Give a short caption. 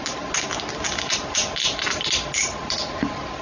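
Two small 3D-printed plastic parts being handled and test-fitted together.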